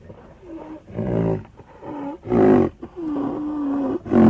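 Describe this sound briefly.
Sound-designed vocalizations for an extinct woolly rhinoceros: loud roar-like calls alternating with shorter grunts and a held, wavering lower call.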